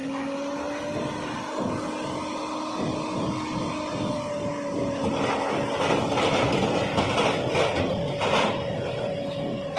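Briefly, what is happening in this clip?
Mobile rock crusher at work.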